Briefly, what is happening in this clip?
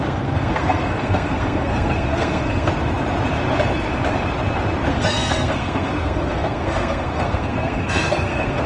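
A freight train's cars rolling steadily past, a continuous rumble of wheels on rail.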